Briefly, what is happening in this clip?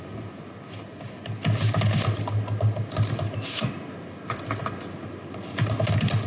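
Typing on a computer keyboard: rapid runs of key clicks in bursts, with short pauses between them.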